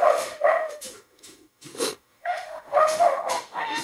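A dog yipping and whining in short repeated bursts.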